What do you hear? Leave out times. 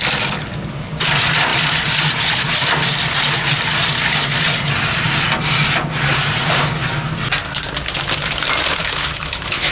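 Kitchen prep sounds over a steady machine hum.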